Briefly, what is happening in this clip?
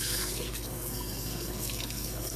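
Water from a salon shampoo-bowl spray hose running steadily over hair and splashing into the basin as relaxer is rinsed out.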